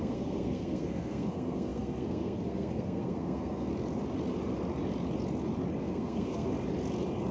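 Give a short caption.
The two Napier propjet engines of a Fairey Rotodyne running steadily: a dense, even engine and propeller noise with a faint steady whine above it.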